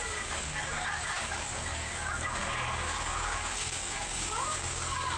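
Charcoal grill of skewered chicken hearts sizzling with a steady hiss under a low steady hum, with short, quickly falling bird chirps now and then.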